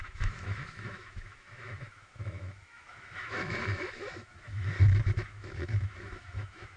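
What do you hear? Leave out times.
BMX bike rolling down a wooden ramp, heard through a helmet-mounted camera as an uneven low rumble.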